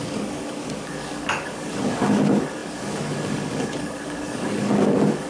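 Exercise sounds from stability-ball hamstring curls: two short swells of rubbing, rushing noise about two and a half seconds apart, one for each rep, over a steady low hum of room noise, with a small click shortly before the first.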